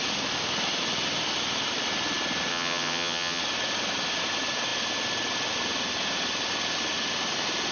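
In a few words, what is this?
helicopter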